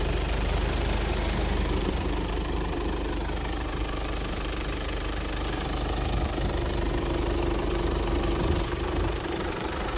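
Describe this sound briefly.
Kia Sportage 2.0 VGT turbodiesel four-cylinder engine idling steadily, heard close up with the bonnet open.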